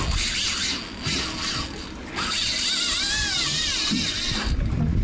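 Spinning reel working against a hooked fish: a mechanical ratcheting buzz of drag and gears. It grows louder about halfway through, with a pitch that rises and falls as line comes and goes.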